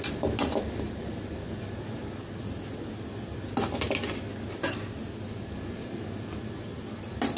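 A metal spoon clinking against a dish in short, scattered clicks, in small clusters, as spiced potato filling is scooped onto slices of bread.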